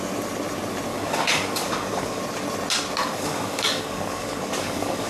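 Chopped parsley and garlic frying in oil in a pan over a gas flame: a steady sizzle with a few sharp pops and crackles in the middle of the stretch.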